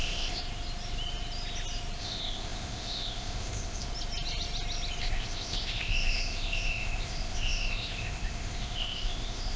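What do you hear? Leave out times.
Songbirds singing: many short overlapping phrases and trills, with a steady faint hum beneath them.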